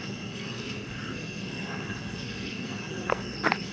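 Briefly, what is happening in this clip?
Steady night chorus of crickets.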